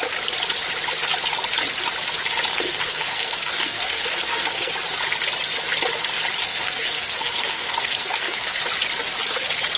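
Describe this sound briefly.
A small creek trickling and splashing over a low cascade in a steady babble, with frequent small plops.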